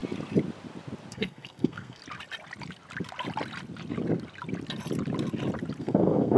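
Water poured into a clay pot of raw chicken pieces, then a hand swishing and rubbing the chicken in the water: irregular splashing and sloshing that grows louder near the end.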